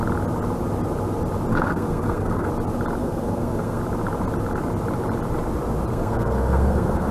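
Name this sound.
truck engine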